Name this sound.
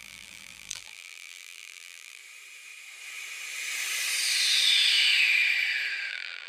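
vacuum chamber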